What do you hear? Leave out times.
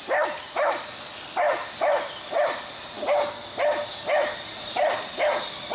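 Beagle barking excitedly while chasing a radio-controlled truck.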